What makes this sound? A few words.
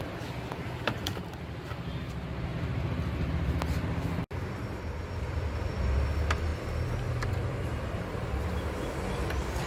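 traffic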